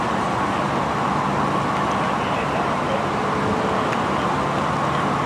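Steady low hum of idling vehicle engines and road traffic.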